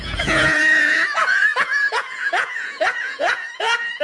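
Laughter: a run of short 'ha-ha' bursts, about three a second, after an opening held sound.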